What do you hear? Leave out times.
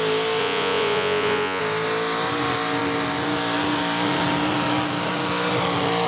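V8 modified pulling tractor's small-block V8 engine at high revs under load while dragging a weight transfer sled.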